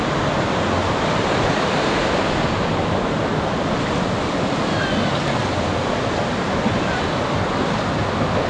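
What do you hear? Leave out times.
Ocean surf breaking and washing up the sand in a steady, unbroken rush, with faint voices of bathers here and there.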